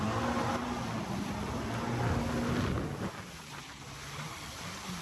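Jet ski engine running at speed over choppy sea, with water spray and wind buffeting the microphone; the sound drops for a moment about three seconds in.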